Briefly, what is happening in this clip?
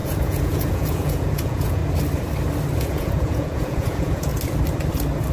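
Knife cutting and scraping through a large tuna on a wooden board: scattered light clicks and rubbing over a steady low rumble.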